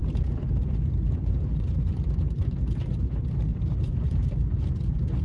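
Steady road and engine rumble inside a moving car driving through heavy rain, with a hiss of rain and spray on the body and glass.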